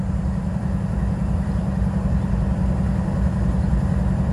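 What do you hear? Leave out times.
GE Dash 9-44CW diesel locomotive idling with a steady low rumble from its 16-cylinder engine.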